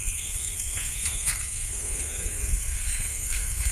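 Wind rumbling on the microphone under a steady high-pitched hiss, with two faint ticks a little over a second in.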